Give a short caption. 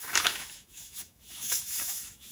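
Pages of a handmade paper junk journal being turned by hand: faint paper rustling.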